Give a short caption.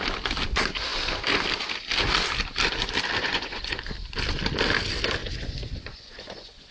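A plastic sack of caustic soda and the thin plastic bag inside it crinkling and rustling as they are handled, a rapid run of crackles.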